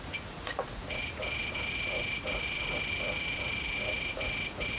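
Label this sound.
radio transmitter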